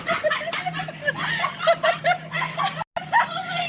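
A woman laughing and giggling in quick bursts while bouncing in an inflatable bounce house, over the steady low hum of the bounce house's blower. The sound cuts out briefly about three seconds in.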